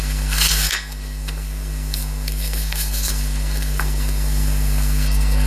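Rustling and crackling of a fold-out paper leaflet being opened out, loudest just under a second in, then a few lighter paper crackles, over a steady low electrical hum.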